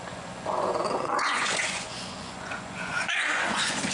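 French bulldog growling in two rough, pulsing bouts, the first starting under a second in and lasting about a second, the second near the end.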